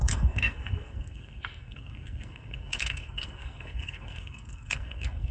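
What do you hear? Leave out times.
Scattered light clicks, knocks and crackles of hands handling dry sticks and a metal kettle.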